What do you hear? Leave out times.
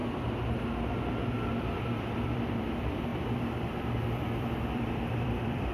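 CPTM Série 8000 electric multiple unit pulling into the station, running past close by: a steady rumble of wheels on rail with a low, even hum.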